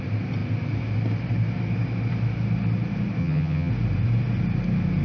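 A steady low rumbling hum that grows stronger about halfway through.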